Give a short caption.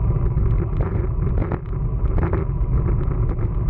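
Steady low rumble of wind and road noise from a moving bicycle, with scattered sharp clicks and a faint steady tone.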